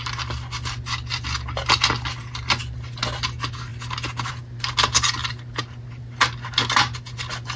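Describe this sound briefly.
Plastic recoil starter pulley of a Troy-Bilt TB22EC string trimmer being worked into its plastic housing: scattered clicks and light scraping of plastic on plastic as it is wiggled over the pivot.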